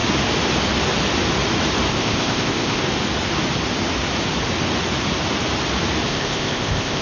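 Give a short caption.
Steady rush of a roughly 25-foot waterfall pouring over rocks into the pool below, an even noise that never changes.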